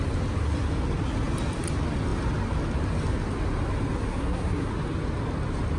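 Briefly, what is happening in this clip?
Steady low rumble of road traffic.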